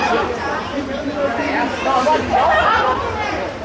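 Indistinct chatter: people talking casually near the microphone, their voices overlapping.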